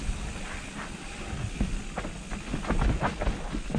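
Mountain bike rolling down a dirt singletrack: a steady hiss of tyres and rushing air, broken by scattered knocks and rattles from the bike over the rough trail. The knocks come more often in the last second or so.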